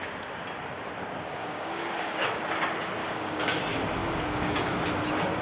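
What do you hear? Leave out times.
Freight train of steel gondola cars rolling slowly past, with wheels clicking and knocking over the rail and a steady rumble.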